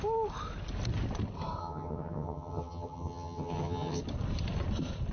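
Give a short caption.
Steady low rumble of wind and water around an inflatable boat, with scattered knocks and rubbing as a freshly landed yellowfin tuna is dragged across the rubber pontoon.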